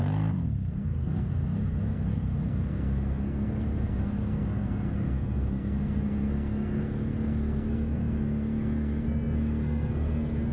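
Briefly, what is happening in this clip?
ATV engine running under load as the quad is ridden, its pitch rising and falling with the throttle.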